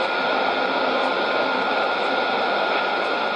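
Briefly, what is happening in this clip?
Shortwave AM reception on a Sony ICF-2001D receiver tuned to 11835 kHz: dense, steady static and hiss with a thin high whistle, the broadcast swamped by noise as the signal fades.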